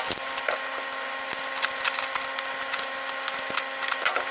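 Utility knife blade cutting through a clear plastic bag, the film crackling in scattered, irregular sharp clicks.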